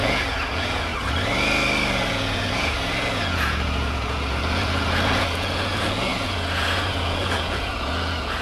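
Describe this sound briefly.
Triumph Tiger 900 Rally Pro's three-cylinder engine running under load on a steep uphill climb, a steady low hum whose pitch rises and falls with the throttle a couple of times.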